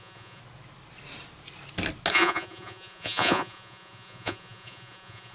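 A plastic utensil knocking and clattering against a plastic measuring jug on a steel counter: two clusters of sharp knocks about a second apart, then one faint click, over a low steady hum.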